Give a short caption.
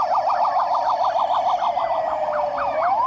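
Several police sirens sounding together as a convoy of Mercedes Sprinter police vans passes. A fast yelp runs throughout.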